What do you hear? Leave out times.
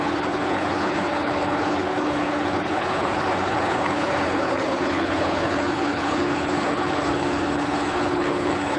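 Heavy construction machinery running continuously.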